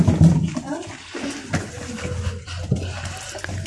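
A goat bleats briefly at the start, followed by quieter scattered rustling and clicks as the goats feed on grass and scraps.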